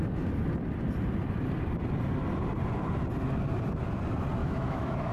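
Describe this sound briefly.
Loud wind and tyre roar from driving at motorway speed, with a car running alongside in the next lane.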